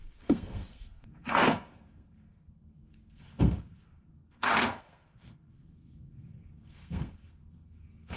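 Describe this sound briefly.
Ground moist corn being shovelled and tipped into plastic tubs.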